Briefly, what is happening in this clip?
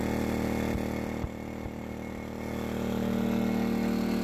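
Predator 2000 inverter generator's small single-cylinder four-stroke engine running steadily near full load, a constant drone.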